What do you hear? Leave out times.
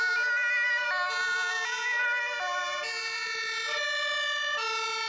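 German fire engines' two-tone sirens (Martinshorn) sounding together and out of step as the turnout pulls away.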